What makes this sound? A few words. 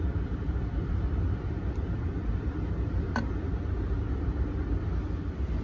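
car interior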